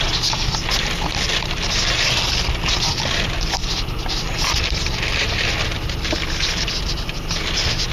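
Car cabin noise: a steady low engine rumble under a constant scatter of light crackling and rustling.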